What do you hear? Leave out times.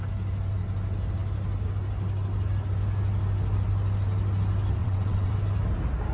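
1965 International pickup cruising at highway speed, heard from inside the cab: engine and exhaust drone mixed with wind and road noise.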